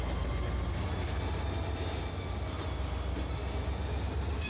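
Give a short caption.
Freight train passing.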